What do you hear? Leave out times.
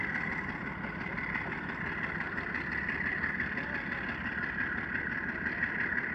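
Freight train of hopper wagons rolling away on the rails.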